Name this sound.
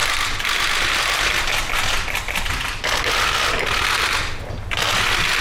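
camera shutter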